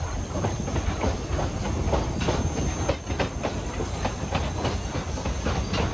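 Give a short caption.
Riding noise of a narrow-gauge East Broad Top train car rolling along the track: a steady rumble with many sharp clicks of the wheels over the rail, and a thin high tone throughout.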